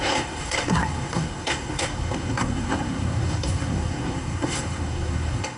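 Light, irregular taps and clicks of hands handling a clay sculpture and its wooden stand, over a low steady hum that cuts off near the end.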